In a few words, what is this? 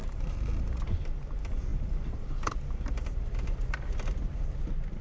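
jeep engine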